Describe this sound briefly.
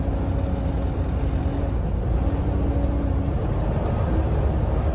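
Volvo B7TL double-decker bus driving, heard from the upper deck: a low engine drone under a steady, hoovery whine.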